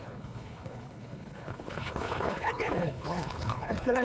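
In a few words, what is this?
voices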